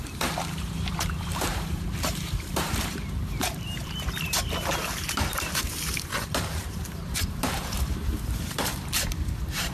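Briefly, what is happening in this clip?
Digging in a pit of damp earth.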